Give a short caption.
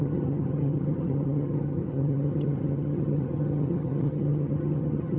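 Steady airliner cabin noise in flight.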